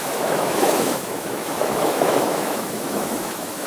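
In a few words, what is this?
boat on water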